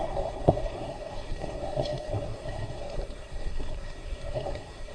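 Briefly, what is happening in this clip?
Muffled underwater sound through a waterproof camera housing.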